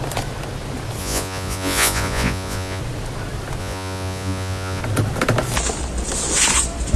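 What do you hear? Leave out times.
Paper rustling and pages of a thick hardcover notebook being flipped and handled, with scattered light taps and crinkles.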